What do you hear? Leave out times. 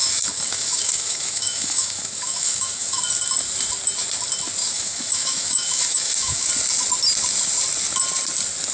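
Sheep grazing close by: many small crunching and tearing clicks as they crop dry stubble and step through straw, over a steady high-pitched hiss.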